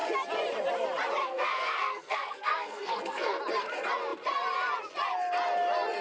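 A huddle of young football players shouting and chanting together, many voices overlapping. Near the end, one long steady note is held for over a second.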